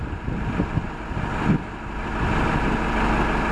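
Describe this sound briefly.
Diesel engine of a 1999 SkyTrak 10054 telehandler running steadily.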